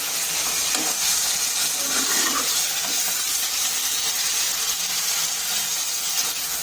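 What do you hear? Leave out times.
Meat frying in hot oil with browned onions in an aluminium pot: a steady sizzle. A steel spoon scrapes and knocks against the pot now and then as the meat is stirred.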